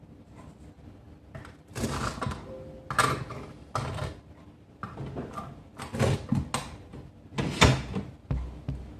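A run of clicks, knocks and short scrapes from feeding tongs and hands working inside a glass reptile terrarium, starting about one and a half seconds in, with the sharpest knock near the end.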